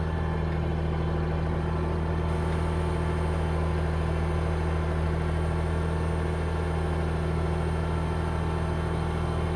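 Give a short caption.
Bulldozer engine running steadily at a constant speed, a deep even hum that holds the same pitch throughout.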